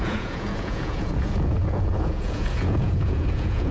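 A TV drama's soundtrack: a deep steady rumble with a wind-like rush over it, growing slightly louder after about a second and a half.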